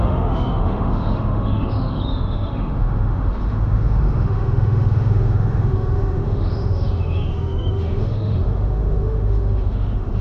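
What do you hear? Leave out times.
Steady low background rumble throughout.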